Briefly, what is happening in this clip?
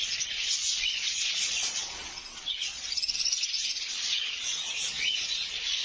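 Many caged budgerigars chirping and chattering together: a dense, unbroken chatter of overlapping high chirps.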